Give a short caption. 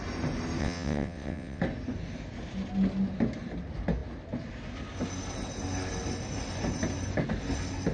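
Narrow-gauge passenger coaches of the White Pass & Yukon Route rolling slowly past close by: a steady rumble of steel wheels on rail with many sharp clacks and knocks, and a couple of stretches of high wheel squeal.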